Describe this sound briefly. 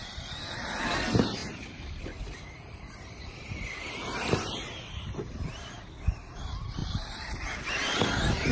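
Electric 1/8-scale RC truggies (TLR 8IGHT-T 3.0E and Team Associated RC8T3.1e) with 1900kv brushless motors whining as they speed up and slow down in repeated passes, rising and falling in pitch. Tyres rush over grass and concrete, with a few sharp knocks.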